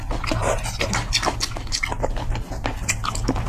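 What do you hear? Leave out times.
Close-miked chewing and biting of soy-braised forest frog held in the fingers, a dense run of irregular wet smacks and small crunchy clicks as the meat is bitten and worked off the small bones, over a steady low hum.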